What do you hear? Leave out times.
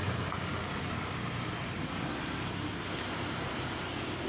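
Steady hiss of outdoor background noise.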